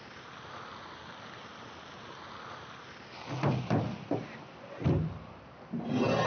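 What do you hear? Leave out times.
Steady outdoor background hiss.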